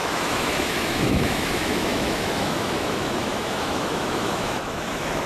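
Small waves breaking and washing up a sandy shore in a steady wash of surf. Wind buffets the microphone, with a brief low gust about a second in.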